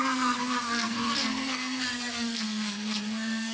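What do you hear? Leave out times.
Handheld rotary tool with a small wire brush wheel spinning against a rusty screw held in pliers, wire-brushing the rust off.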